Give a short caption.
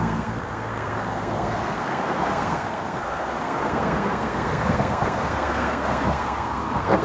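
Road traffic on a bridge: cars passing close by in a continuous stream of tyre and engine noise that swells and fades with each vehicle.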